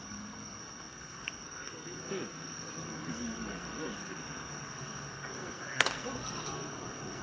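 Insects keep up a steady high trill at a night ball field, with faint distant voices. About six seconds in, a single sharp crack of a pitched baseball.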